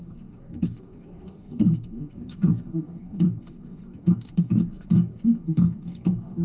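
A man imitating ape calls, a rapid irregular series of short hoots and grunts about two a second, with sharp clicks among them.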